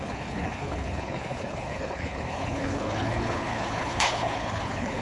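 A steady low hum, with a single sharp click about four seconds in: the rear tailgate latch of a Tata Nexon EV being released by hand.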